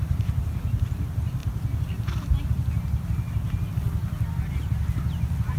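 Continuous low rumbling noise of wind buffeting the microphone outdoors, with a few faint short chirps above it.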